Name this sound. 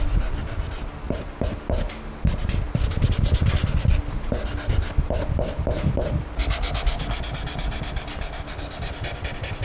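leather edge rubbing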